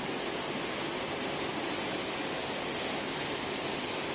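Steady, even noise of feed-mill machinery running, a constant rush with no distinct knocks or rhythm.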